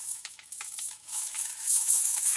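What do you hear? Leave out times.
Strands of a leaf-shaped beaded curtain rattling and clinking as they are handled.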